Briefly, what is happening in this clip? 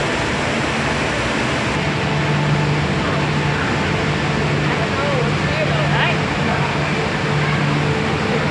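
Steady background hubbub in an aquarium hall: indistinct voices of visitors over a constant rushing noise.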